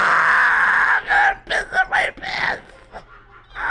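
Men laughing uncontrollably: a long, high, breathy laugh held for about a second, then a string of short bursts of laughter.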